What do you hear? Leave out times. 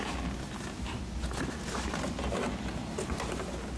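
Hands working at a car's plastic lower dash trim panel to release it: a scattered run of small plastic clicks, taps and rattles.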